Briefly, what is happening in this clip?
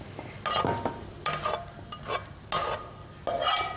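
A spatula scraping and knocking against a wok as cooked karahi is scraped out into a serving dish: about a dozen short scrapes and taps at an uneven pace, several ringing briefly.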